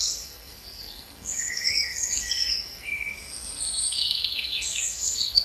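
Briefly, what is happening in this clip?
Songbirds singing: phrases of varied high chirps and fast trills, one after another with short pauses between them.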